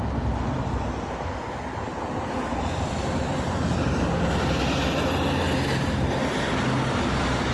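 Steady low engine rumble of distant traffic, swelling to a peak about four and a half seconds in with a faint high whine that falls in pitch, then easing off.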